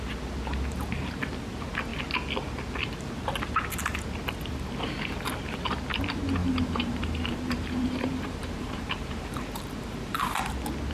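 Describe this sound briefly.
Close-up eating sounds: chewing of cream risotto, with a metal spoon and chopsticks clicking and scraping on a ceramic plate. The small clicks come irregularly.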